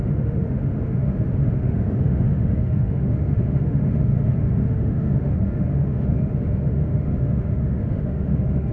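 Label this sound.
car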